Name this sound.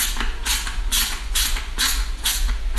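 ratcheting screwdriver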